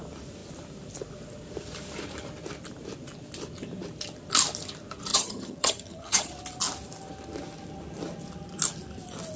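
Crisp papad being bitten and chewed close to the microphone: soft mouth and chewing sounds at first, then about six loud, sharp crunches in the second half.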